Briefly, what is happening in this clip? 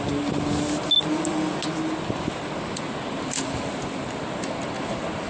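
Steady outdoor city background noise heard from an elevated railway platform.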